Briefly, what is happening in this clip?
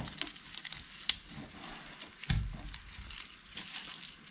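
Dry toasted spices (coriander seeds, star anise, cinnamon sticks) rattling and scraping against a stainless steel pan as they are scooped into a plastic spice bag, with crinkling of the bag and scattered sharp clicks.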